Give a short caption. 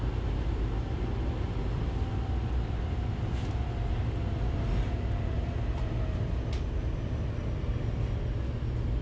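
Osaka Metro 22 series subway car running, heard from inside the car: a steady heavy low rumble of wheels on rail.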